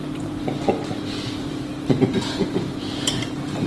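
Knives and forks clinking and scraping on ceramic plates as pancakes are cut and eaten, in a few short clusters with the busiest a little past the middle, over a steady low hum.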